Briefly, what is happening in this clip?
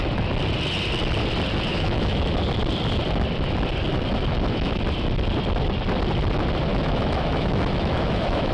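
Car-carrying train moving along the track, heard from an open wagon: a steady rumble with wind buffeting the microphone.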